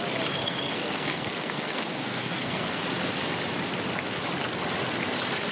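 Hot oil sizzling and bubbling steadily as battered green chilli fritters (mirchi bajji) deep-fry in a large iron kadai.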